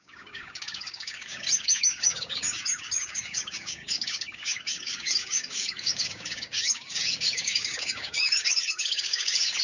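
A flock of budgerigars chattering: a dense, unbroken mix of many overlapping high chirps, warbles and squawks.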